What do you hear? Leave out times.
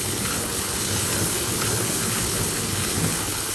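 Pre-stretch turntable pallet wrapper running: a steady hiss of stretch film feeding off the carriage over a low motor hum as the turntable turns the pallet.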